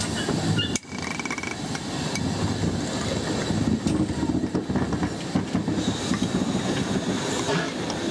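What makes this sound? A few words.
steam locomotive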